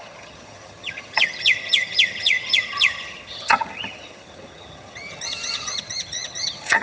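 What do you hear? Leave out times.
A heavy cleaver chopping carrots on a wooden board.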